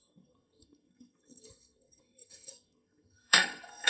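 Wire whisk against a metal saucepan of milk and cream: a few faint light taps, then a sudden loud metallic clatter about three and a half seconds in as whisking starts again.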